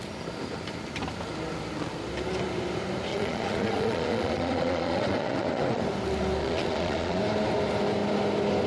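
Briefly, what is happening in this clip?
An engine running.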